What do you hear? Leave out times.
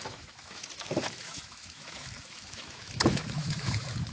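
A wheelbarrow load of black, water-filled plastic shade balls being tipped into a lined pond.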